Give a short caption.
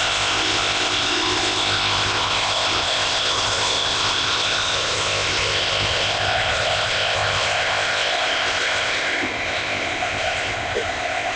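Diesel engine of a heavy Hino truck running at steady revs as it approaches and passes, with tyre hiss on the wet road.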